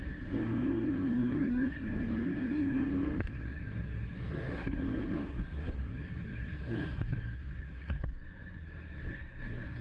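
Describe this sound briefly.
KTM motocross bike's engine revving up and down over and over as it is ridden hard round a dirt track, the pitch climbing on each acceleration and dropping off for the corners, with wind rush and knocks from the bumps on the helmet-mounted microphone.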